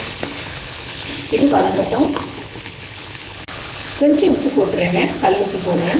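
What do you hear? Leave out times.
Sliced onions and tomatoes sizzling in oil in a kadai while being stirred with a wooden spatula.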